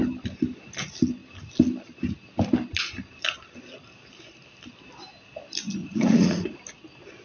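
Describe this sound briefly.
Close-miked chewing of a mouthful of rice and pork curry.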